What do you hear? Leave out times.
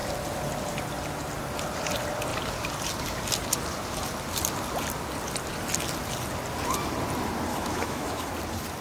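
Small drips and splashes of pond water as a Japanese macaque reaches into the shallows and handles leaves.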